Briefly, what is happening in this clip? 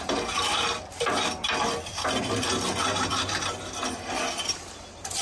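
Tar deposits being scraped out of the grate cells of a solid-fuel central-heating boiler, in irregular rasping strokes. The tar builds up when the boiler runs below about 45 degrees.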